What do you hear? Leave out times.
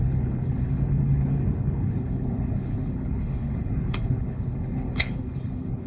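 Kizer Doberman folding knife being opened and closed by hand, its blade snapping into place: four sharp metallic clicks.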